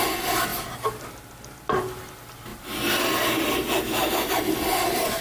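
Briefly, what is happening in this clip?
Hand plane being pushed across the edge of a cherry board in a series of long rasping strokes, each shaving wood. Later come sharp knocks and taps of tools and wood being handled.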